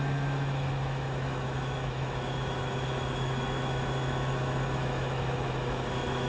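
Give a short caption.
Kawasaki Z900's inline-four engine running at a steady cruising pitch, heard from the rider's seat.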